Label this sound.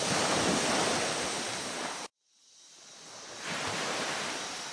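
ocean waves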